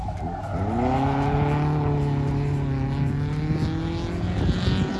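Rally car's engine accelerating hard, its note climbing about a second in and then held high through the run, dipping briefly midway and falling away as it backs off near the end.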